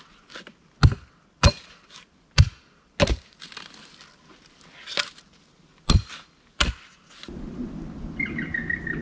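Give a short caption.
Wood being chopped with an axe.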